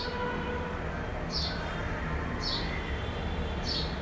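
A bird's short, high, falling chirp repeated about once a second, over a steady low rumbling noise.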